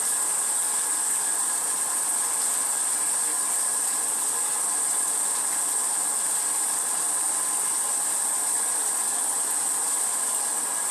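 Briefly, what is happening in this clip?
Handheld hair dryer running steadily close to the microphone: a loud, even rushing hiss.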